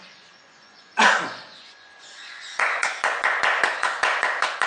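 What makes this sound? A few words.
whistle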